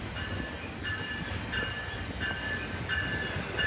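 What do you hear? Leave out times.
Double-stack intermodal container freight train passing close by.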